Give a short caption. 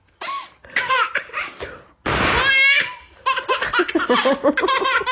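Baby girl laughing in hearty belly-laugh fits.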